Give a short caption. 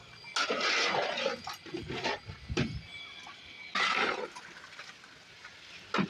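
Long metal ladle stirring thick mutton gravy in a large aluminium cooking pot, with a few irregular scraping, sloshing strokes, followed later by a few short sharp knocks.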